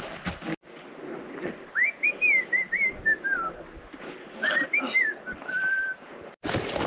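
Footsteps crunching on a snowy trail, then two short phrases of clear whistled notes that glide up and down, the second ending on one held note. Loud footsteps crunching in snow come back near the end.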